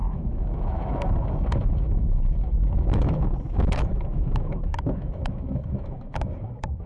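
A car running off the road across rough, snow-covered ground, heard through a dashcam inside it: a loud, steady low rumble from the body and tyres, with a series of sharp knocks and bangs from about a second in as it bounces over the terrain.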